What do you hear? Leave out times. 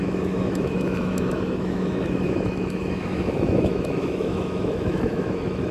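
Steady engine drone of the motorboat towing the parasail, heard from high above it, with wind buffeting the microphone.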